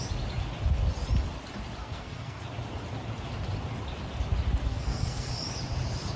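Light spring rain falling steadily, with a songbird calling twice in short gliding high notes, once at the start and again about four and a half seconds in. A few low rumbles come and go, the loudest just over half a second in.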